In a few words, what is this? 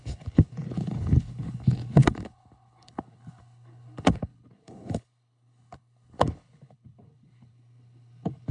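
knocks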